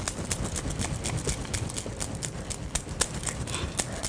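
Mashed rice being swirled in a small bowl to shape an omo tuo rice ball, the rice knocking against the bowl in a quick, uneven rhythm of about four or five knocks a second.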